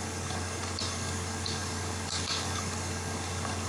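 A few faint, irregularly spaced keystrokes on a computer keyboard over a steady low hum.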